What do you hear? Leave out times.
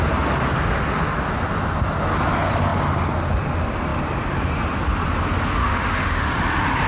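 Steady road noise of a moving vehicle on a highway.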